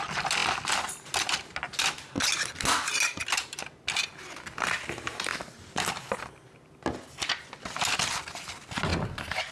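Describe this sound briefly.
Cardboard model-kit box and plastic parts being handled on a wooden table.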